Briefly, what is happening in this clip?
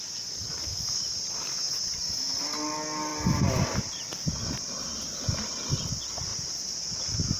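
A cross-bred Sahiwal bull lowing.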